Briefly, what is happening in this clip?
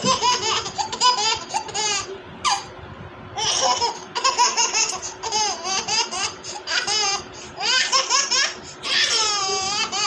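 A baby laughing hard in repeated bouts of high-pitched laughter, with short pauses between bouts.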